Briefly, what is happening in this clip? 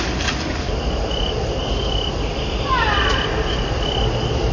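Outdoor woodland ambience.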